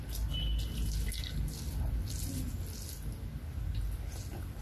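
Wet squishing and smacking of eating by hand: fingers working rice mixed with dal and curry on the plate, then a mouthful being chewed, heard as many short, irregular wet clicks.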